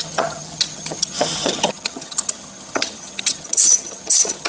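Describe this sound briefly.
Quick, irregular metal clicks and clinks of bolts, spacers and a hand tool as a Quad Lock phone mount is fitted and tightened on a motorcycle's front end.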